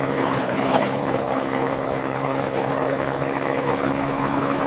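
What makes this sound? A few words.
motorcycle engine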